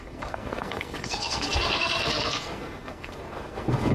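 Goat kid giving a single raspy, breathy bleat about a second and a half long in the middle, after a few soft clicks.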